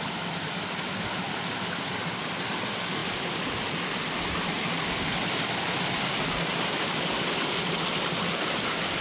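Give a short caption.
Shallow creek water spilling down stepped sandstone ledges.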